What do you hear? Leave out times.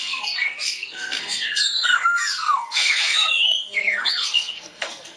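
African grey parrots calling: a continuous stream of short whistles that glide up and down in pitch, mixed with chirps, clicks and squawks.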